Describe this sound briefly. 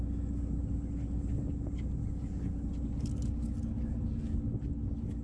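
Boat's engine running steadily: a low drone with a constant hum.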